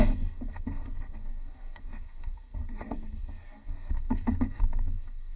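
Plastic-tipped spring clamps being fitted by hand onto a white plastic armor piece. A quick run of clicks and knocks comes from the clamps and the plastic shell, with the loudest knock just under half a second in, over a steady low rumble.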